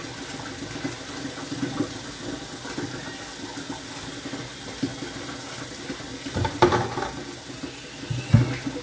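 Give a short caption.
Kitchen tap running steadily into a stainless-steel sink while plastic cups and containers are washed by hand, with a few sharp knocks as the items bump against the sink and each other.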